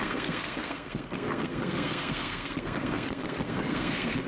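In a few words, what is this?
fireworks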